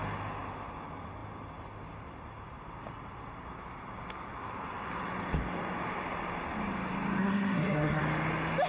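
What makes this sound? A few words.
car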